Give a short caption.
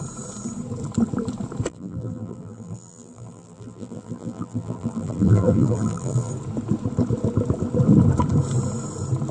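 Scuba diver breathing through a regulator underwater.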